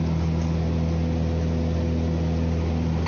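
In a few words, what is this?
machine hum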